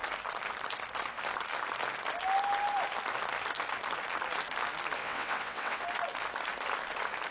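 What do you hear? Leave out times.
Audience applauding steadily.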